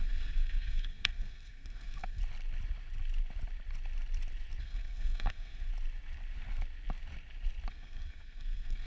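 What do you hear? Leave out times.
Mountain bike descending a dirt trail at speed: wind rumble buffeting the camera microphone and the hiss of knobby tyres rolling over loose dirt, with frequent sharp clicks and rattles from the bike's chain and frame over bumps.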